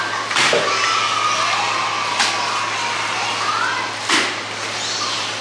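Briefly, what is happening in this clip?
Handfuls of raw pork-and-shrimp siu mai filling slapped down hard into a large stainless-steel bowl.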